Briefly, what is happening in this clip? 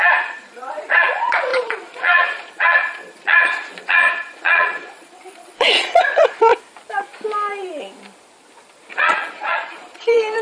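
A labrador barking in a quick, even run of about a dozen barks.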